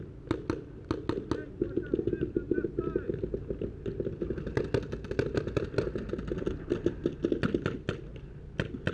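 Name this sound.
paintball marker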